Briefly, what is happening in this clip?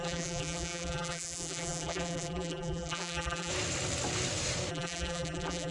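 Bread omelette sizzling in oil in a frying pan, while a steel spatula scrapes and taps against the pan as the slices are turned over. The clicks come at irregular moments over a steady sizzle.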